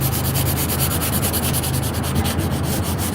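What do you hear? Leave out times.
HB graphite pencil shading on paper: quick, faint back-and-forth scratching strokes in a steady run.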